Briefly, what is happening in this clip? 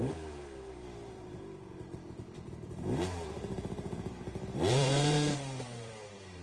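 Dirt bike engine starting after a moment of quiet, blipped with several sharp revs that rise and fall.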